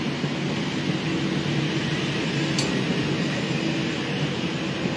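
Steady mechanical hum and hiss with a low drone inside a passenger railway coach, with two short sharp clicks about two and a half seconds apart.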